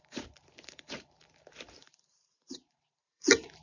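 Hands squeezing and kneading a large lump of glossy slime, giving sticky crackling pops about once a second. A short quiet stretch comes before the loudest pop near the end.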